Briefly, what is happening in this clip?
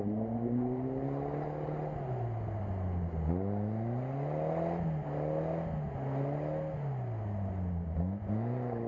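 UAZ-469 off-roader's engine working hard in deep mud.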